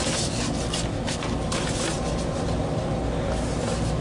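Soft rubbing and rustling of vinyl LPs and their paper inner sleeves being handled, with a few faint ticks about a second in.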